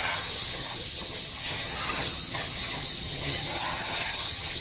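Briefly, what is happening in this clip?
Steady high hiss of outdoor background noise, with three brief faint calls.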